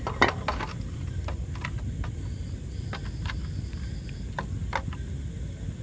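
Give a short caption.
A metal spoon beating eggs in a bowl, giving scattered light clicks and scrapes against the bowl.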